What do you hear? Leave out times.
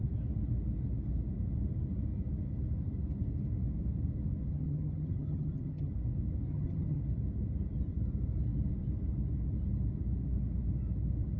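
Steady cabin roar inside a Boeing 737-800 on approach: the low rumble of its CFM56 turbofan engines and rushing airflow over the fuselage, with a few faint steady high tones above it.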